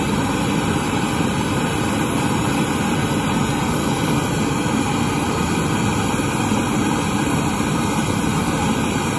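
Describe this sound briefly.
Gas brazing torch flame burning with a steady, even rushing noise as it heats and brazes a copper tube joint on a refrigerator compressor.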